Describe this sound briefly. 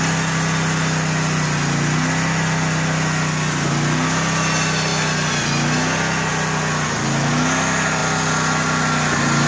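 Portable band sawmill's engine running under load as the band blade cuts through a log.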